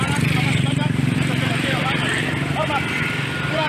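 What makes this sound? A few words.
vehicle engine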